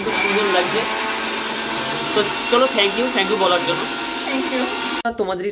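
A small electric motor running with a steady whir, starting just after the beginning and cutting off abruptly shortly before the end, with voices talking faintly under it.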